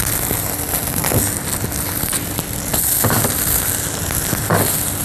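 Eggplant slices sizzling faintly in oil in a stainless-steel frying pan. A handful of light clicks as tongs touch the pan while the slices are turned.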